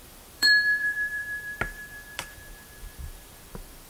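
A single bell-like chime, struck once about half a second in and ringing clear as it fades away over a couple of seconds. A few light clicks follow it.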